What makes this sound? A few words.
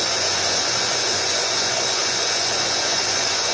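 washing machine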